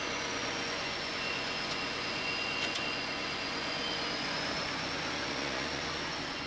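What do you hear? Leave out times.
Farm vehicle's engine running steadily at an even speed, with a high whine that drifts slowly up and down in pitch and a couple of faint clicks.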